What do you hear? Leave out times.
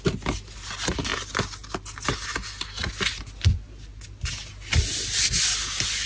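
A plastic craft tool rubbing and pressing on card stock to set freshly glued paper pieces, with paper rustling and scattered small taps and knocks.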